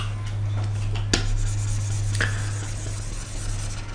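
Pen stylus tapping and scratching on a graphics tablet, with a few sharp clicks, the sharpest about a second in, over a steady low hum.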